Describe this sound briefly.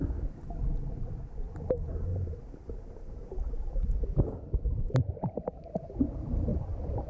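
Muffled underwater churning and bubbling from the water around swimmers, picked up by a camera in its waterproof housing: a dull, fluctuating rumble with no treble, broken by a few small knocks.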